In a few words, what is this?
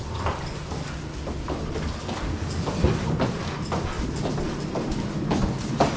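footsteps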